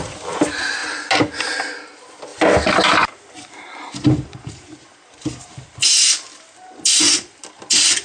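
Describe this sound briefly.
Irregular knocks, clinks and rubbing of hands and tools working on a sink's shutoff valve and supply line, which is clogged with debris.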